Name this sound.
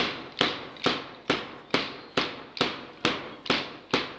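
dumbbells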